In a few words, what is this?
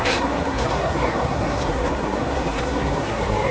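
songbird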